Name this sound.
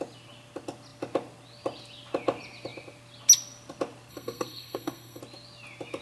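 woodpecker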